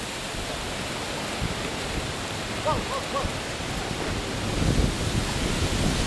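Storm wind blowing hard across the microphone: a steady rush of wind noise with low buffeting gusts that grow heavier from about four and a half seconds in.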